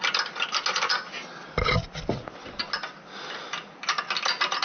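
Small metal parts and hand tools clinking and rattling in quick clusters of clicks, with a duller knock about two seconds in, as the top end of a small engine is worked on with the valve cover off.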